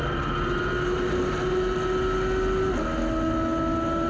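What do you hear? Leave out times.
Thunder Roadster race car engine at full throttle on a straight.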